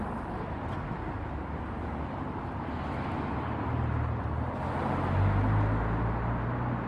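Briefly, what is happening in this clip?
Steady outdoor town background noise.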